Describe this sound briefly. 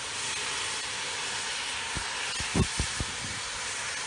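Steam locomotive 46115 'Scots Guardsman', an LMS Royal Scot class 4-6-0, blowing off steam.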